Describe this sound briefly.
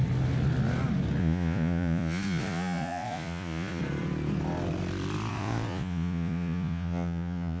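Several engines running at once, overlapping, their pitch rising and falling again and again as they rev up and ease off.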